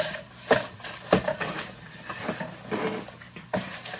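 Cardboard box and its packaging being handled and set down: several soft knocks among light rustling.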